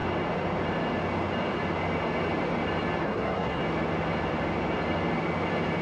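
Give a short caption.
MBTA MPI HSP46 diesel locomotive hauling a train of Rotem bilevel coaches past.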